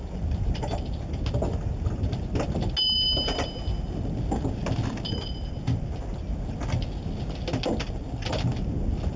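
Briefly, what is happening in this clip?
Fishing-boat deck ambience: a steady low rumble with scattered knocks and clicks.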